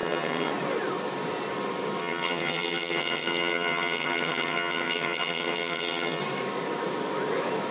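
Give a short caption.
Home-built CNC router running, cutting bolt holes in MDF with a quarter-inch upcut spiral bit.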